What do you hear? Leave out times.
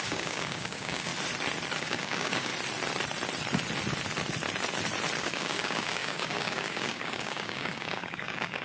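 Heavy monsoon rain pouring onto flooded ground and standing water, a steady hiss.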